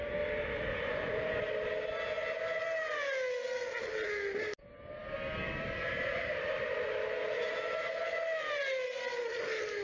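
Open-wheel racing car's engine at high revs, a steady high note that falls in pitch as the car passes by. Heard twice, with an abrupt cut about halfway through.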